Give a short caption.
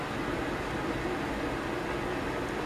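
Steady low hum and hiss of background room noise, even throughout, with no distinct clicks or other events.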